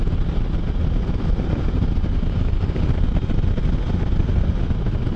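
Can-Am Spyder three-wheeled motorcycle cruising at a steady speed: an even, deep rumble of engine mixed with wind and road rush, with no distinct events.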